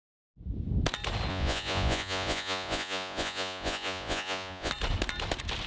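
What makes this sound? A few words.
rifle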